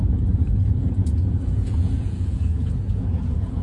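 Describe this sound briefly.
Steady low rumble of a train running at speed, heard from inside the carriage.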